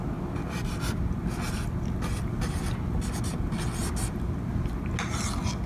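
Sharpie marker writing on a cardboard cereal box: faint, short scratchy strokes of the felt tip, with one sharper tick near the end.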